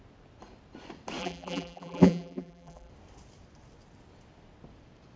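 A handful of short knocks and clicks on a hard plastic cooler lid as a small metal insert is pressed and set into a hole, the loudest a single thump about two seconds in.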